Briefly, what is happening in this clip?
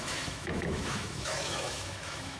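Wooden spoon stirring minced meat with fried bitter gourd and onions in a metal pot, the mixture sizzling in oil over a high flame, with a few short scrapes and knocks of the spoon against the pot.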